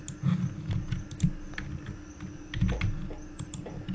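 Scattered, irregular clicks of computer keys and a mouse button, about ten in all, fairly faint.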